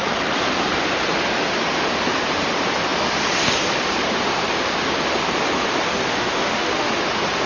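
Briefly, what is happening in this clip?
Waterfall cascading over rocks.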